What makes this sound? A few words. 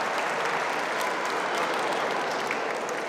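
applause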